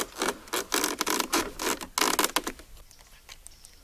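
Close handling noise: a rapid run of short scratching, rubbing scrapes for about the first three seconds, then quieter.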